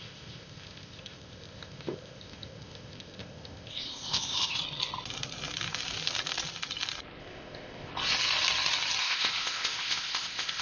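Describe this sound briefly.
Food frying in a hot wok: shallot, garlic, chilli and an egg sizzling in oil.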